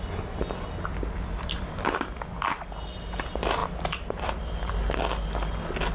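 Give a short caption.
A woman chewing a mouthful of rice and fish close to the microphone: a run of wet smacks and crackly crunches.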